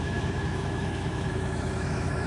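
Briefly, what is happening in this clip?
Forklift engine idling steadily, an even low rumble with no change in speed.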